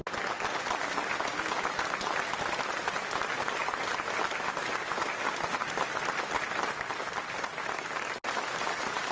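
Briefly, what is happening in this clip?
Large audience applauding steadily as a speaker takes the podium.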